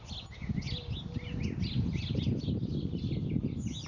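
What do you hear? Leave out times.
Small birds chirping and singing throughout in quick high sweeping notes, with a lower short note repeated in pairs. A low rumbling noise.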